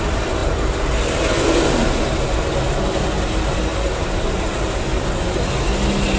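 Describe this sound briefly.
N gauge model of a Freightliner Class 66 diesel locomotive running along the track.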